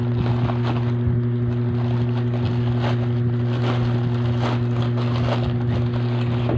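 Steady low hum throughout, with the crinkle and rustle of a plastic courier pouch being handled and pulled open.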